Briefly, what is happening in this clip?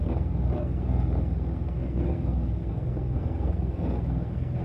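Motorboat engine running steadily with a low hum, with wind on the microphone.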